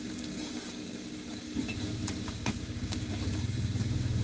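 A motor vehicle's engine hum, growing louder from about halfway through, with a few sharp snaps and clicks of a taped cardboard box being pulled open, the loudest about two-thirds of the way in.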